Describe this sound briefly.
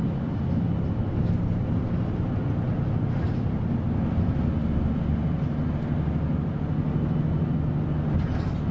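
Route bus driving along, heard from inside the cabin near the front: a steady low engine hum and road noise, with occasional faint clicks and rattles.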